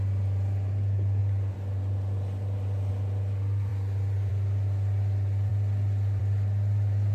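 Boat engine running steadily: a loud, low, even drone heard on board.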